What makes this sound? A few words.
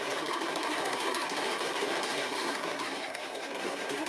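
sewing machine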